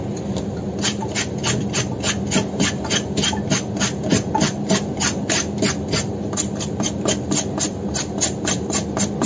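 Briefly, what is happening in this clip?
Vegetable peeler scraping the skin off a hairy gourd (cit kwa), in quick, regular strokes, over a steady low hum.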